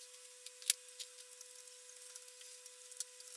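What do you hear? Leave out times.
Light clicks, rustles and scrapes of hands handling stiff wires and a utility knife working at wire insulation, coming in bursts with pauses, over a faint steady tone.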